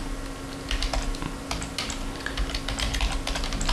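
Computer keyboard typing: a quick, irregular run of light key clicks, about a dozen keystrokes.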